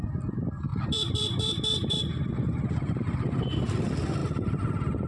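Steady rumble and road noise of a moving vehicle. About a second in, a horn beeps five quick times.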